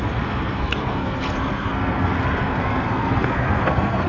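Steady road traffic noise, a low rumble with a couple of faint clicks about one and one and a half seconds in.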